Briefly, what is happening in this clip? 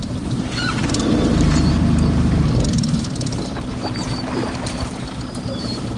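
Boat's outboard motor idling steadily.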